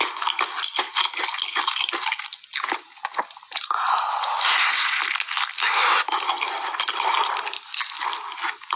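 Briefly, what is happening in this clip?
Close-miked eating of sauce-glazed fried chicken: wet, sticky chewing and lip smacking, a dense run of irregular clicks and squelches, with squishing as the chicken is dipped in a thick creamy sauce.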